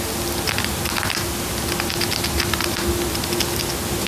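Chipmunk chewing pomegranate seeds: a quick, irregular run of crisp little crunching clicks, densest about a second in.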